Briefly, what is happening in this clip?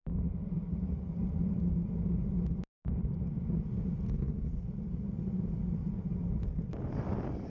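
Wind buffeting a bike-mounted camera's microphone.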